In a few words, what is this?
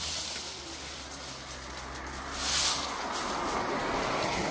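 cooking fire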